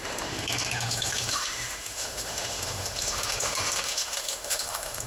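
Pastry-wrapped chicken rolls sizzling and crackling in hot oil as they deep-fry in a wok, with more rolls being added. The crackling thickens about half a second in.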